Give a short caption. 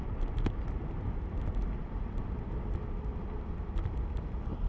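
Wind rushing over the microphone of a camera on a bicycle descending fast: a steady low rumble.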